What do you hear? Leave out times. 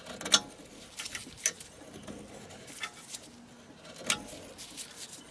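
Brake caliper piston wind-back tool's threaded force screw being turned by hand with its T-handle to push the piston back into the caliper.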